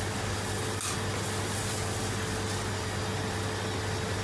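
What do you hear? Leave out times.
Metal spatulas scraping and spreading ice cream across a stainless-steel cold plate.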